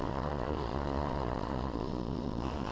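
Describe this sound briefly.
Snowboard riding fast down a hard, icy run: a steady rush of wind over the microphone, with the board's edges scraping across the ice in a hiss that swells and fades.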